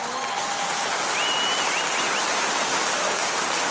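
Large congregation applauding steadily, swelling over the first second. A voice calls out briefly in the middle.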